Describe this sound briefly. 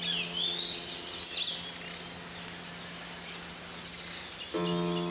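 Outdoor tropical ambience: a steady high insect buzz.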